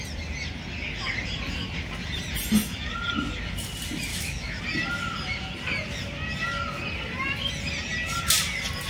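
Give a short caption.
Many small birds chirping and twittering all around.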